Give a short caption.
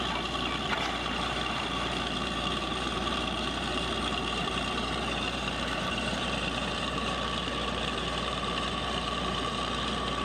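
Truck-mounted borewell drilling rig running steadily, its engine and drilling machinery giving a constant hiss and whine.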